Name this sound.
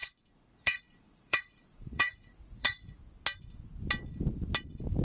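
hammer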